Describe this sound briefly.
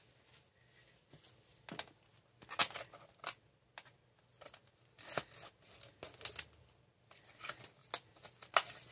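Clear plastic film wrapping being torn open and peeled off a tray of colored pencils in a metal tin. A few scattered clicks and rustles come first.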